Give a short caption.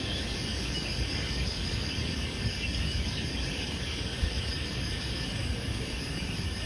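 Steady outdoor ambience: a continuous high insect buzz, likely cicadas or crickets in the hillside greenery, over a low rumble.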